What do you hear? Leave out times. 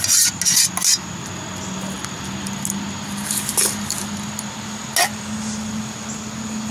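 Metal spoon scraping sauce out of a metal camp pot: rapid runs of short scrapes.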